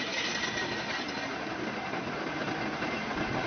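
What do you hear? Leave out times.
Rim-rolling machine running, its grooved steel rollers turning and pressing an iron wheel rim.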